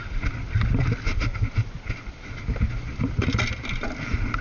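Irregular knocks, clicks and rubbing from fishing gear being handled aboard a small boat, over a low rumble of wind on the microphone.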